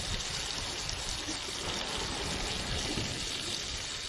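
Steady wash of small sea waves breaking against the rocks of a jetty.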